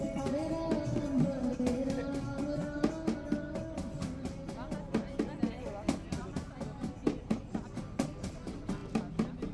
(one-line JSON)
{"title": "maybachufer, competing sounds - hare krishna vs. latino", "description": "Tue May 14th 2008, market day, no speakers corner today, but competing sounds, the krishna disciple obviously disliked a inspired latino couple, playing guitar and percussion at the nice terrace, so he turned up the volume of his amplifier. hare krishna.", "latitude": "52.49", "longitude": "13.43", "altitude": "38", "timezone": "GMT+1"}